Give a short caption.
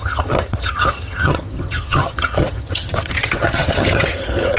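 Biting and crunching into a chunk of soft, snowy ice, with many crisp crunches in quick succession throughout.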